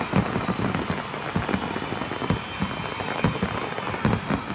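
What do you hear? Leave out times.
Fireworks display: a rapid, irregular series of bangs over continuous crackling from bursting shells.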